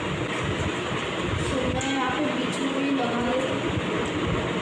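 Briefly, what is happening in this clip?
Steady background hiss and hum.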